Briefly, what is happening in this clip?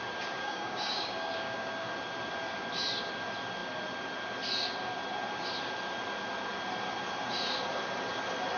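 Steady outdoor city background hum with a faint high steady tone.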